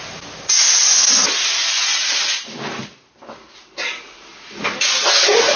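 Aerosol can of Silly String spraying in two long hissing bursts, each about two seconds, with a quieter gap between them.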